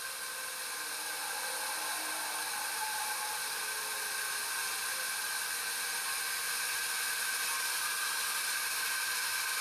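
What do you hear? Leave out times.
Pot of water on an electric stove hissing as it heats toward a simmer, growing steadily louder.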